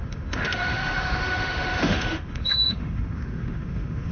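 Bow-mounted electric trolling motor on a kayak running with a steady whine for about two seconds, dipping in pitch as it stops, followed by a short high beep.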